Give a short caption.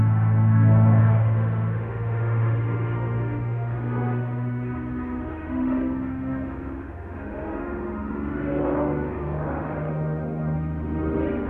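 Supermarine Spitfire Mk XVI's Packard-built Merlin V12 engine heard from the ground during a flying display.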